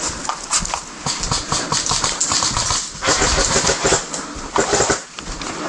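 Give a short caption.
Footsteps scuffing over dry ground and brushing through undergrowth, with the rifle and gear knocking against each other: a steady run of irregular clicks and knocks, with two longer stretches of rustling.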